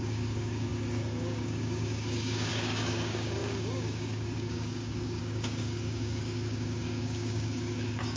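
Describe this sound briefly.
Food sizzling on a hot teppanyaki griddle over a steady low hum.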